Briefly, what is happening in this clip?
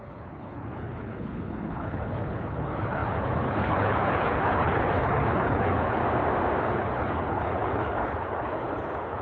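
Boeing 737 MAX 9 jet airliner, with CFM LEAP-1B turbofans, passing close while landing.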